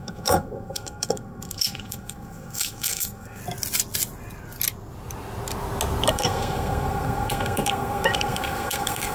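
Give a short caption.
Metal garlic press clicking and clacking as peeled garlic cloves are loaded and squeezed through it, with scattered light clicks of cloves being handled.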